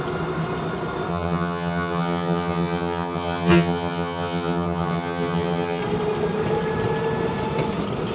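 Electric tricycle riding along a street: steady road and rattle noise with a faint motor whine that drifts slowly in pitch as the speed changes. One sharp knock about three and a half seconds in, and a small click a couple of seconds later.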